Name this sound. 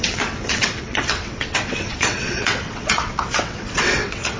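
dog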